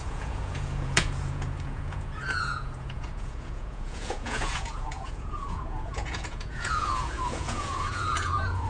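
Bird calls: short falling chirps, a few about two seconds in and a longer run of them in the last three seconds, over a faint low hum. A single sharp click comes about half a second in.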